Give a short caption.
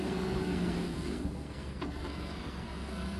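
Backhoe loader's diesel engine running steadily as the machine pushes and scoops wet silt with its front bucket.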